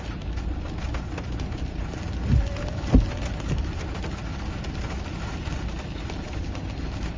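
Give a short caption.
Steady low rumble of storm wind and heavy rain, heard from inside a car.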